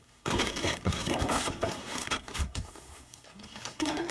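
Rustling and clattering of plastic craft packaging and a plastic container being handled in a cardboard box, starting with a sharp knock about half a second in, then quieter handling.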